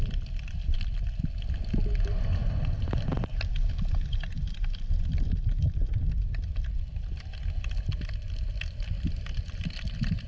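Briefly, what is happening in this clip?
Underwater sound heard through a camera housing.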